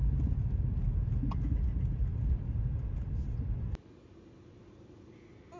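Low, steady rumble of a car on the move for about four and a half seconds, then a sudden cut to quiet open-air background. About five seconds in, a goat gives one short bleat.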